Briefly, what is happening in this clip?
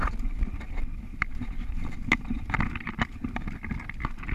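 Mountain bike ridden fast over a dirt singletrack: a steady low rumble from the tyres on the ground and wind on the microphone, with frequent sharp clicks and rattles from the bike as it jolts over the trail.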